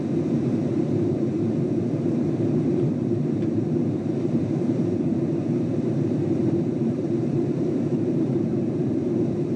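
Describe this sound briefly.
Steady cabin noise of a Boeing 777-200 in its climb: its jet engines and the airflow past the fuselage, heard from inside the cabin as an even, deep drone that does not change.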